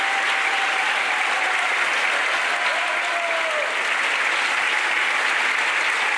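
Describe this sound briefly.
Concert audience applauding steadily, a dense continuous clapping with a few voices calling out over it.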